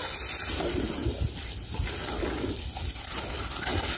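Onion, carrot and bell pepper sizzling as they fry and stew in their own juice in a kazan over a wood fire, with a few faint knocks. The hiss grows louder near the end.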